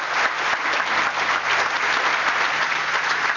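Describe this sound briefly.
Sustained applause from a large audience, steady throughout.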